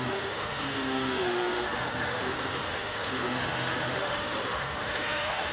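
Vacuum cleaner running steadily as its floor head is pushed through a pile of fine dirt on a rug, sucking it up. The motor's hum shifts a little in pitch, dipping briefly near the end.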